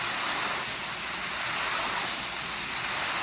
Soundscapes > Nature
6. LOL! Bird Flaps, Shakes & Jumps in Water Before Flying Off
This is a sound extracted from my original video that captures the raw beauty and authenticity of a bird enjoying its environment and putting on a show! In this 3-minute funny nature clip, a bird perches on a lamp stand inside a fountain, surrounded by flowing water, and gives us comedy gold. The video is titled: LOL! It's a classic example of an ASMR or ambient soundscape, characterized by its layering of sounds to create a feeling of being present in the location. Here is a breakdown of the specific sounds you can hear: a. Water: This is the dominant and most constant sound. It features the gentle, white-noise-like splash and babble of a fountain and the soft lapping of water against the concrete edges of the pond. b. Ducks/Birds: The most active animal presence. You can clearly hear their distinctive quacks. c. People: The sound of human activity is present but comfortably distant. d. Urban Rumble: There is a constant, low-frequency rumble of distant city traffic.
AnimalHumor, BirdBath, BirdComedy, BirdLOL, BirdLovers, BirdMoment, BirdOnLamp, BirdRoutine, BirdsInFountain, ComedyAnimals, CuteBird, fountain, fountainsplash, FunnyAnimalClips, FunnyBird, FunnyBirdVideo, hospital, outdoors, recationvideo, water, wildlife, WildlifeComedy